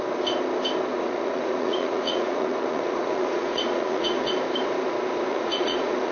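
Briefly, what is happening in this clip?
Steady machine hum with a constant drone, broken by irregular sharp clicks and ticks.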